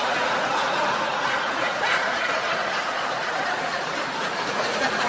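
A crowd laughing at a joke's punchline: a steady din of many people laughing together.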